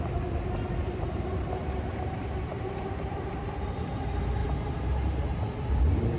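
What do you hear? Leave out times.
Busy city street traffic: car engines and tyres running past.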